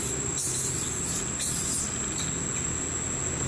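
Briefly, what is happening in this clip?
Outdoor ambience: a steady low engine hum under a constant high insect whine.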